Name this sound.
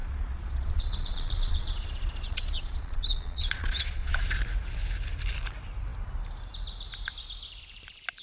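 birds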